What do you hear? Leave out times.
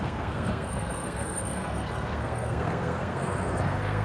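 Steady street noise: a low rumble of traffic.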